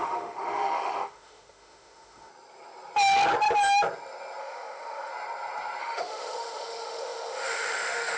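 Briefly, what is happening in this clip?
Sound decoder of a brass 1:32 gauge 1 model of a class 59 (Württemberg K) steam locomotive, playing through the model's speaker; the sound set is borrowed from another KM1 locomotive rather than a true class 59 sound.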